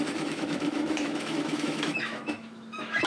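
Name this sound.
sewing machine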